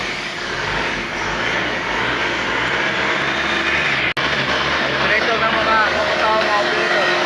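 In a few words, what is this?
factory machinery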